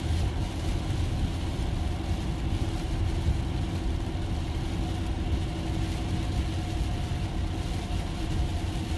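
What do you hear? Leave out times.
Steady road and tyre noise heard inside an electric car's cabin while driving on a rain-soaked highway: a low, even rumble of wet tyres and spray with no engine note.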